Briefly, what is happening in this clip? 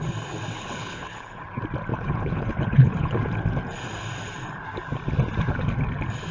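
A scuba diver breathing through a regulator, heard underwater.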